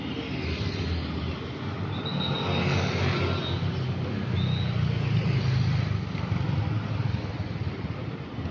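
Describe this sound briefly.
Road traffic passing close by: motor scooters and cars driving past with steady engine and tyre noise.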